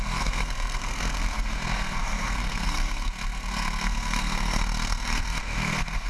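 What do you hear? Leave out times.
Racing kart engine heard from the kart itself, running hard at high revs.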